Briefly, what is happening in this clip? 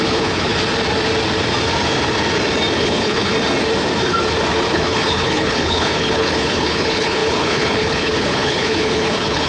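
Freight train of covered hopper cars rolling past close by: a loud, steady rumble of wheels on rail, with a steady whining tone running through it.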